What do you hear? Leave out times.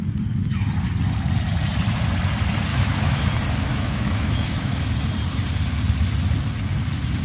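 Banana malpua batter poured from a ladle into hot oil in a steel kadai.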